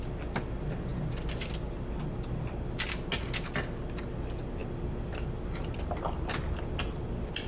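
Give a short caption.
A person chewing and eating close to the microphone, with scattered short, sharp mouth clicks and smacks over a steady low hum.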